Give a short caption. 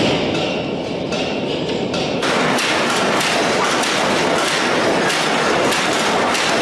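Hydraulic forging press working a red-hot steel billet, its dies striking in rapid, regular strokes.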